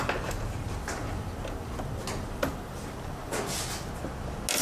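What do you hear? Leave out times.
Pliers working a stiff spring-type radiator hose clamp.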